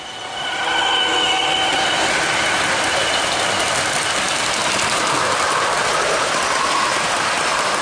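Märklin gauge 1 model freight train rolling past close by: it swells in about half a second in with a few steady humming tones, then the wheels of the long string of freight cars keep up a steady rushing rattle with rapid fine clicks on the metal track.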